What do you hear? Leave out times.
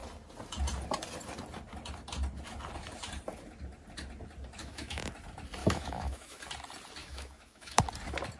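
Guinea pigs moving about and feeding: a quiet, irregular run of small clicks, crackles and rustles.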